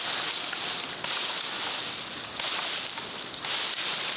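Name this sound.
hiss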